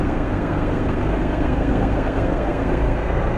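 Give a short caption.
Kart engine running at racing speed, its pitch rising and falling again and again as the throttle comes on and off through the corners, over a heavy rumble.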